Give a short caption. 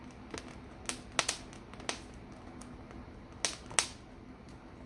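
Poblano pepper skins crackling and popping as they blister and char over a gas burner flame.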